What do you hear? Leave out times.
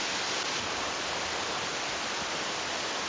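Steady rush of water from a rocky mountain stream and waterfall, an even, unbroken hiss.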